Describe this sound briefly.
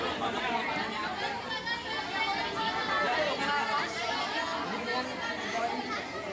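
Many people chattering at once, overlapping voices with no single speaker standing out, at a steady level throughout.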